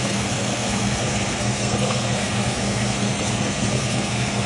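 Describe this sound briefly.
Heavy rain falling as a steady, even hiss, with a steady low mechanical hum underneath.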